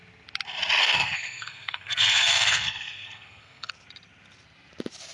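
Toy radio-controlled car moving in two short spurts across a glass shelf, each a brief scraping whir from its small motor and wheels, followed by a couple of light clicks near the end.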